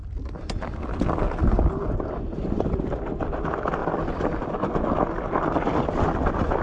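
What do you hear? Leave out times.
An e-bike rolling over a rough dirt and snow trail: steady tyre rumble with frequent knocks and rattles from bumps.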